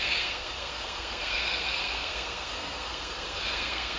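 A woman's slow, audible breaths while she holds a forearm plank, three soft breath sounds spaced through the few seconds, over a steady low hum.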